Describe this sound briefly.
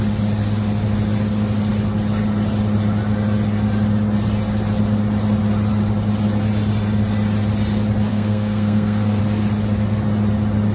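Compressed-air paint spray gun hissing as it lays down paint.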